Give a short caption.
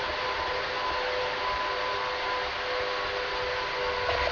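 Steady hiss of room noise with a faint steady hum under it, and a few faint knocks.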